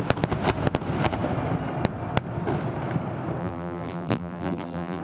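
Aerial fireworks shells bursting: a rapid string of bangs and crackles through the first second or so, then scattered single bangs over a steady rumble.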